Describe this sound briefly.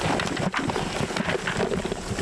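St. Croix sheep crowding a metal feed pan, eating and jostling right at the microphone: a constant loud crackling and rustling, with rumbling buffets.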